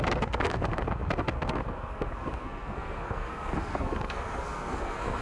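Wind buffeting the microphone at an open car window while driving, over the low rumble of the car on the road. The gusting is heavy at first and eases about one and a half seconds in.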